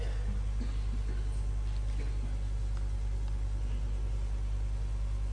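Steady low electrical hum on the assembly hall's sound feed, with a thin high whine above it and only faint room stirrings.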